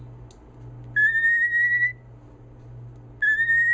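Cockatiel whistling two clear notes, each about a second long and rising slightly in pitch, about two seconds apart. The two notes are a counted answer to a counting question.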